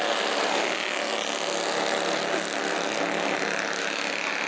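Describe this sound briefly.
Race car engines running steadily as cars circle the oval track, a continuous drone.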